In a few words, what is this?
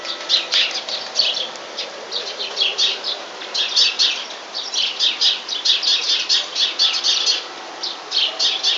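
bird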